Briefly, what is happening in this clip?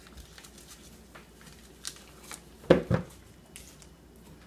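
Paper wrapper being peeled off a stick of butter.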